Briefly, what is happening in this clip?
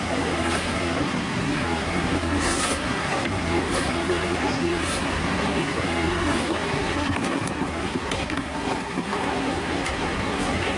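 Heil garbage truck with a Curotto Can arm, its engine running with a steady low drone.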